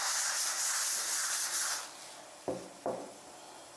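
Paper tissue rubbing against a glass jar, wiping off spilled oil: a scratchy rubbing that pulses a few times a second and stops about halfway. Two short knocks follow close together.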